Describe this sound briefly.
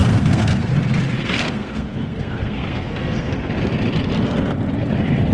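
Four-man bobsled running down the ice track, its runners making a continuous rumble that swells and fades several times as the sled passes by.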